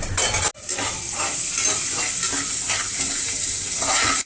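Whole spices sizzling in hot oil in an aluminium pressure cooker, stirred with a metal spoon that scrapes the pan bottom in short, regular strokes about three times a second.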